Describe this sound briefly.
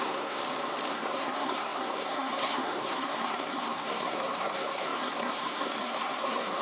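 Shielded metal arc (stick) welding with an E6010 electrode.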